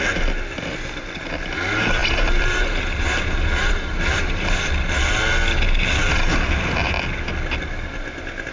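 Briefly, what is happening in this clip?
MBK Booster Spirit 50cc two-stroke scooter engine revving up and falling back again and again as the scooter accelerates and slows, over a heavy wind rumble on the microphone.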